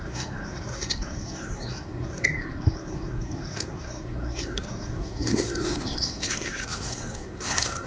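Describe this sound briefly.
Irregular rustling and sharp clicks.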